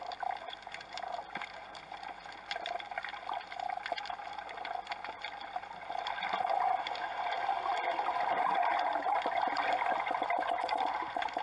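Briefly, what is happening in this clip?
Underwater sound picked up by a submerged camera: a steady hiss with scattered crackling clicks.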